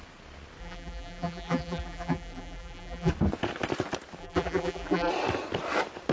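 Scrapes, knocks and clicks of a person crawling through a narrow rock passage, boots, clothing and gear scuffing and knocking against the stone. A few scattered knocks come about one and a half seconds in, then a dense flurry of knocks and scuffs through the second half.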